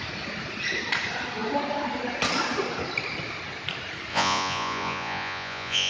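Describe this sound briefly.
Badminton rackets striking a shuttlecock during a fast rally.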